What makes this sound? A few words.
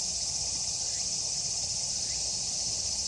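insects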